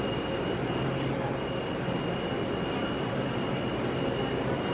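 Metro-North M8 electric multiple unit standing at the platform. Its rooftop air-conditioning and electrical equipment runs with a steady rumble and a thin, constant high whine.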